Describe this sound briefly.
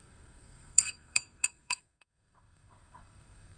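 Cutlery clinking against plates and dishes in scattered sharp clinks.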